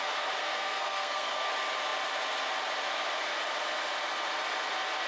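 MAN Roland Cromoman 70 web offset printing press running at production speed, the paper web travelling over its rollers: a steady, even mechanical rush with a few faint constant tones in it.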